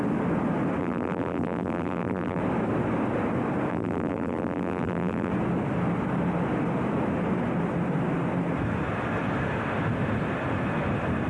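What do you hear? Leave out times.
Jet airliner engine noise.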